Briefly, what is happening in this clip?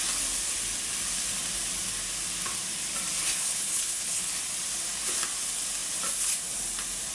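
Shredded cabbage frying in an aluminium pot: a steady sizzling hiss, with scattered clicks and scrapes of a wooden spoon stirring it against the pot.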